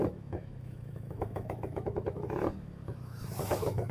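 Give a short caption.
Modified Vespa scooter's two-stroke engine running under way through a newly fitted aftermarket exhaust with a deep, bassy note.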